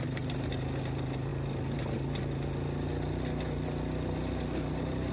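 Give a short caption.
ATV engine running steadily under way, its pitch rising and falling a little with the throttle, with scattered clicks and knocks over the drone.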